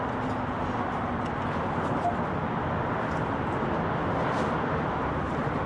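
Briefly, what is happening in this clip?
Steady street traffic noise.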